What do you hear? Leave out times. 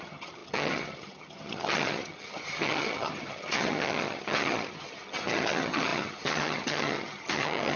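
Large hailstones pelting down in heavy rain.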